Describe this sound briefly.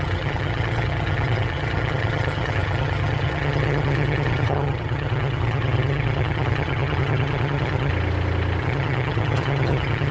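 Compact tractor engine idling steadily.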